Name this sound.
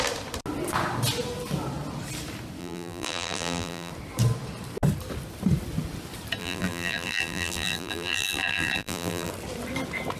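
dishes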